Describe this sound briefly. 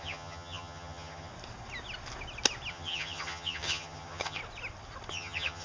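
A flock of five-week-old chickens cheeping as they feed.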